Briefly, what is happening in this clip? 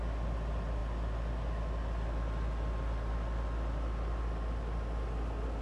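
Rheem 5-ton R410A outdoor condensing unit running: compressor and condenser fan making a deep, steady hum.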